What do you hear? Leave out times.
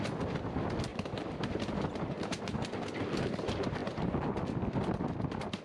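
Gale-force wind buffeting the microphone, with a dense, continuous crackle of wind-driven rain and spray striking it.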